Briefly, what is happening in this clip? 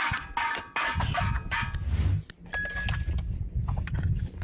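Metal spatula scraping and clinking on a wide iron griddle as grain is stirred and roasted over a fire: a quick, uneven run of scrapes and clanks.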